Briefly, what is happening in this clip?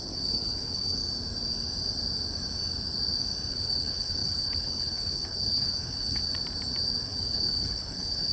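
Chorus of night insects in tropical forest: a continuous high-pitched steady trill, with fainter rhythmic chirping pulsing along beneath it.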